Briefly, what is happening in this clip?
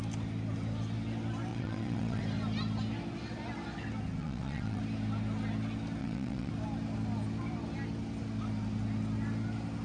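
Nissan GT-R and Lamborghini Huracán EVO V10 engines running steadily at the drag-strip start line.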